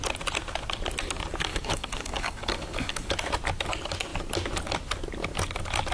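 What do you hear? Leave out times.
Fast, irregular clicking like typing on a computer keyboard, made as an ASMR trigger.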